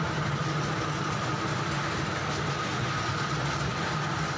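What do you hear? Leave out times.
Small amusement-park ride train running along its narrow track: a steady, loud motor hum with a constant high whine over it, heard from a seat in the car.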